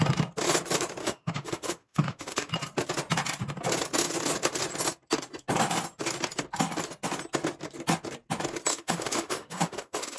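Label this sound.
cutlery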